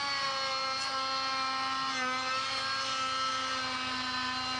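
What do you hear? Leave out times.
Electric wood router spinning at high speed, its bit cutting a molding profile into the edge of a wooden frame.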